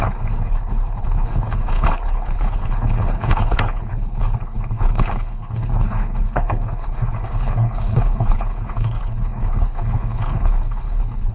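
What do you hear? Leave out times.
Mountain bike riding fast down a dirt forest singletrack, heard from a handlebar-mounted camera: a steady low rumble of tyres and wind, with frequent sharp rattles and knocks as the bike goes over bumps.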